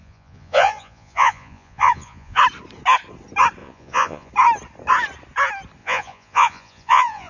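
A young reactive dog barking over and over on the leash: short sharp barks at about two a second, many dropping in pitch at the end.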